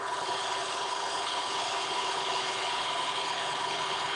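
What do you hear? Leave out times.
Bowl gouge cutting the tenon off a wooden bowl spinning on a lathe: a steady scraping hiss of the cut over the lathe's steady running tone.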